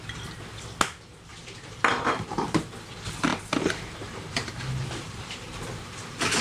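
Kitchen handling sounds: a fish sauce bottle and utensils being handled over a clay mortar. There is one sharp click about a second in, then a few brief clatters.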